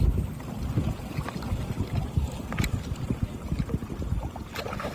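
Water lapping and gurgling against a small boat's hull, with an uneven low rumble of wind on the microphone and a louder low thump right at the start.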